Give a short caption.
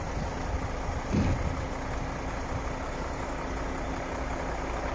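DAF XF 480's PACCAR MX-13 six-cylinder diesel idling steadily, with a few short knocks.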